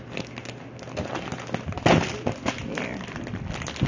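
Thin clear plastic packaging of a mochi tray crinkling and crackling as it is handled and opened, in a run of sharp crackles with the loudest burst about two seconds in.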